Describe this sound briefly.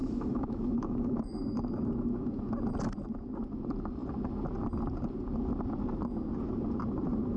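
Steady rumble of wind and tyre noise picked up by a camera on a moving bicycle.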